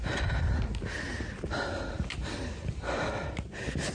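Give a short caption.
Hard breathing of a hiker climbing steep rock.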